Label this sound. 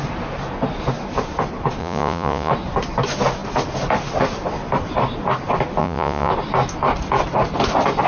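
garment steamer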